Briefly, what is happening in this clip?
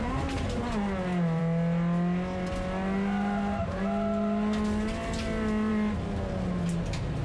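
A Ford folkrace car's engine, heard from inside the cabin, pulling hard on a dirt track.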